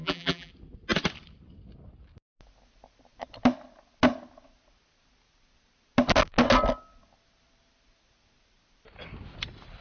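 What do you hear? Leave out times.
Shotgun shots at passing Canada geese.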